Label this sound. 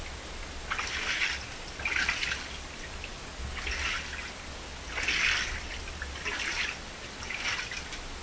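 water splashing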